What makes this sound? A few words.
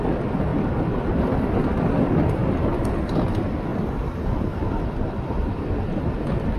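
wind noise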